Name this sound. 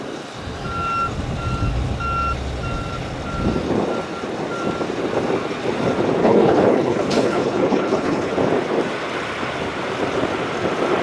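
turboprop airplane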